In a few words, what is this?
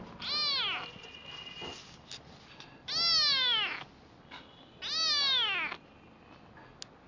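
cat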